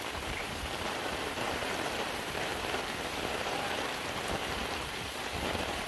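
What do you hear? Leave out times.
Heavy rain falling on pavement and open ground, a steady hiss of rain.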